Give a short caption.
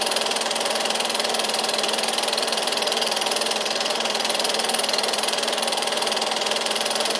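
Steady whirring of an 8mm film projector running, with a constant low hum and hiss and no other sound.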